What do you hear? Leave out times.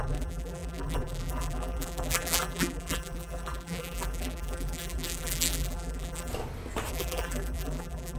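Trading cards and their packs being handled and sorted by hand: irregular light clicks, flicks and rustles.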